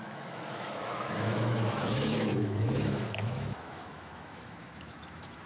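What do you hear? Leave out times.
A passing motor vehicle.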